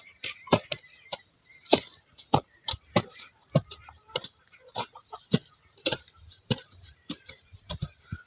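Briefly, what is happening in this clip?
Short-handled hoes chopping into dry, grassy soil around saplings.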